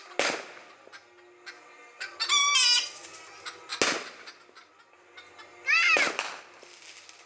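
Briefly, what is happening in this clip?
Aerial fireworks bursting overhead.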